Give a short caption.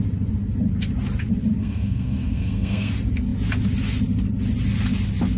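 Passenger train running, heard from inside the carriage: a steady low rumble of wheels on rail, with faint scattered clicks and rattles.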